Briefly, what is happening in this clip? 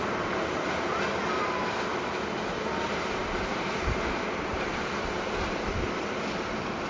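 Twin-engine jet airliner taking off at full power: a steady, broad engine roar that slowly fades as the aircraft climbs away, with gusts of wind buffeting the microphone.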